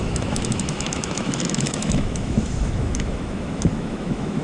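Penn Battle II spinning reel clicking in quick, even ticks while a fish is played close in, over a steady rush of wind on the microphone. One dull knock sounds just before the end.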